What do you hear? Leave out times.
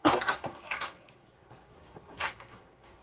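Groceries being handled and set onto shelves: scattered knocks and clunks with rustling in between.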